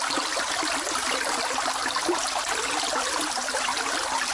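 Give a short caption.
Small mountain stream of snowmelt water running and burbling, a steady rush of water with fine splashing detail.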